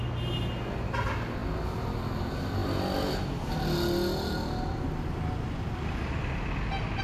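Road traffic on a busy street: cars and other vehicles passing close by, a steady engine and tyre rumble.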